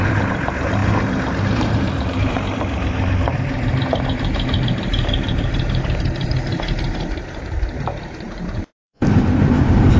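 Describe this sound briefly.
A 1962 Mercedes-Benz 312 truck's diesel engine running steadily as the truck drives slowly past.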